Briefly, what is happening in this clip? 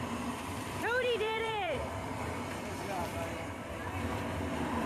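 Water jetting and splashing from a rockwork water feature, a steady rush of water.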